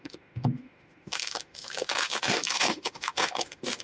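A stack of hockey trading cards being handled and shuffled by hand. Cards slide and flick against each other in a quick run of dry rustles and snaps, sparse at first and dense from about a second in.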